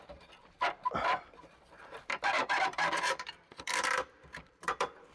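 Old heater blower fan motor being worked loose and pulled out of its rusty housing: irregular bouts of scraping and rubbing as parts grind against each other.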